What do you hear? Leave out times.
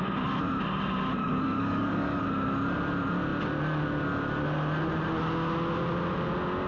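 Northeast dirt modified's V8 engine racing flat out, heard from inside the car. The revs climb and drop again and again as it accelerates down the straights and lifts for the turns.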